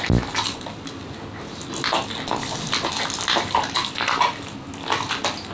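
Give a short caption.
Welsh corgi chewing and tearing at a raw turkey wing: irregular wet smacking, crackling and crunching of skin and bone.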